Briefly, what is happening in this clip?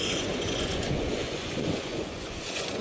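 Sea waves surging and washing against a rocky shoreline ledge, with wind buffeting the microphone.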